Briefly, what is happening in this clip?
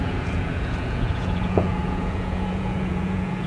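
Gulfstream G650ER's twin Rolls-Royce BR725 turbofans at idle as the jet taxis slowly, a steady low rumble.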